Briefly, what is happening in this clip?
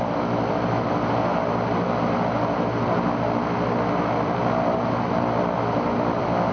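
Ilyushin Il-14's right engine, an ASh-82T twin-row radial, running steadily on a ground run-up with its propeller turning, as a test after its oil cooler was replaced.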